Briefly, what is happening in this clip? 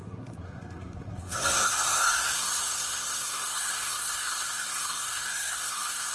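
Sur-Ron electric dirt bike doing a burnout.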